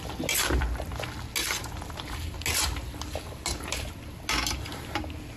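Metal spatula scraping and clanking against a metal pan as elbow macaroni and chicken are stirred and tossed, a sharp stroke about once a second.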